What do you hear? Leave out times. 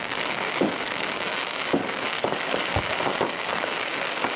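Aerial fireworks bursting: a continuous dense crackle with sharp bangs scattered through it.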